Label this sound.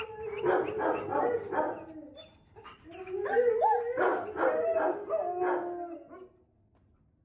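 dog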